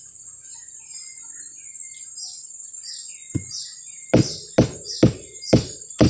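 Mallet knocking on the stalk of a sugar palm (aren) flower cluster, beaten to bring on the sap for tapping. Birds chirp faintly during a pause, then one knock comes a little past halfway and steady knocks follow at about two a second.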